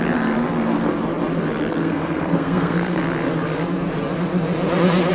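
Motocross bike engines revving up and down as the riders race through the corners, getting louder about five seconds in.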